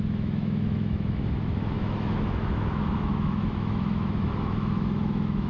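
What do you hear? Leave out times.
Motorcycle engine running steadily at an even pitch, with no revving up or down.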